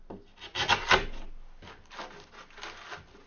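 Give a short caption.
Wood chisel chopping and paring out a lock mortise in a softwood door stile.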